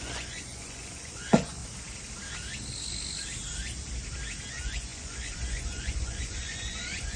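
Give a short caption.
Insects chirping outdoors in a rapid, high-pitched pulse that never lets up, over a low background rumble. Three sharp clicks stand out.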